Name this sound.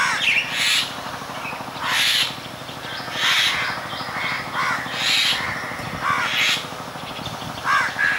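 crow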